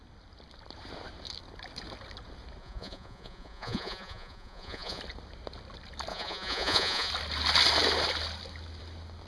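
A hooked salmon splashing and thrashing at the surface in shallow water as it is drawn in to the bank, with a few small splashes, then a louder burst of splashing about six and a half to seven and a half seconds in.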